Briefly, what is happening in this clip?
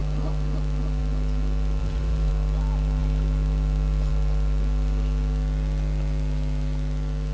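Steady electrical mains hum from the microphone and sound system, a low buzz with a few higher overtones.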